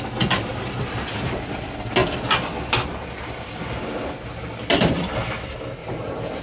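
A metal spoon knocking and scraping against an aluminium cooking pot while greens are stirred: a few sharp clinks, the loudest about four and a half seconds in, over a faint steady low hum.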